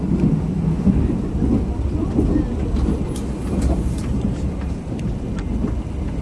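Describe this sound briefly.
Sleeper train running at speed, heard from inside the passenger carriage: a steady low rumble with scattered sharp clicks.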